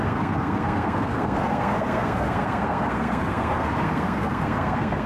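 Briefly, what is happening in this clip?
Steady outdoor road-traffic noise.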